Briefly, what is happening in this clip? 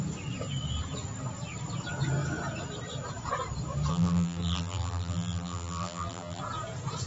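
Native chickens clucking softly.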